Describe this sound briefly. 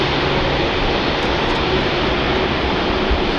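Boeing 787-8 airliner's jet engines during the landing roll on a wet runway: a steady rushing noise.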